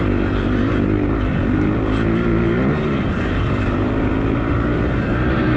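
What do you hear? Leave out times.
Dirt bike engine revving up and down over and over while riding, the pitch rising and falling with the throttle.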